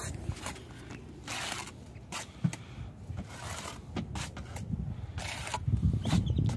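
Steel trowel scraping and spreading mortar on concrete block in short rasping strokes, roughly one a second. In the last two seconds a low rumble swells up and becomes the loudest sound.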